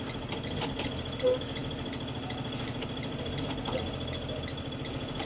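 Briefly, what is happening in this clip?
Engine of a heavy vehicle running, heard from inside the cab, with a few clicks.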